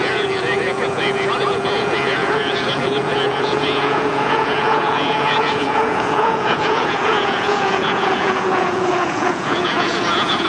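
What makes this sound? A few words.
turbine engine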